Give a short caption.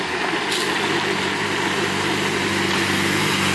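Honda CBR600RR's inline-four engine approaching.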